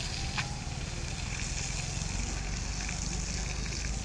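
Water from a garden hose spraying and splashing onto an elephant and the wet concrete floor: a steady hiss of spray.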